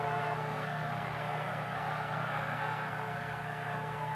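Semi-trailer truck on the highway some way off: a steady, even engine hum with tyre noise.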